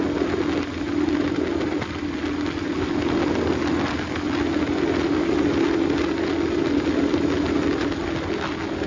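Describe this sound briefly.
Motorcycle engine running under way, heard from on board the bike.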